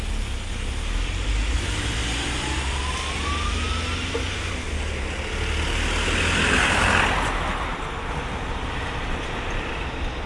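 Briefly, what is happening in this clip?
JR Freight EH500 electric locomotive hauling a container train slowly past: a steady low rumble.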